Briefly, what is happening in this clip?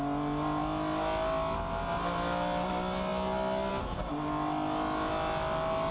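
BMW E36 M3 racing straight-six heard from inside the cabin at full racing pace, its pitch climbing steadily in each gear.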